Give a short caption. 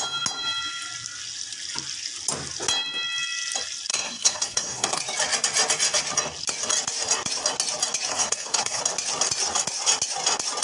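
A metal spatula stirring and scraping around a karahi of mutton in a thick cream sauce over a gas flame, with quick repeated scrapes and clinks against the pan, over a steady sizzle of frying.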